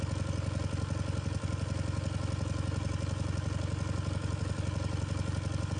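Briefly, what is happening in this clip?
A 1 hp Stuart Turner WD air-cooled flat-twin stationary engine running at a steady speed.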